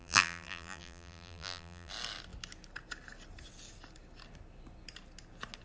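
Worn rubber tire being pulled off a Roomba i7+ drive wheel by hand. There is a sharp snap about a third of a second in as a section of the tire's inner track pops free of the plastic wheel, then faint clicks and a brief rub around two seconds in.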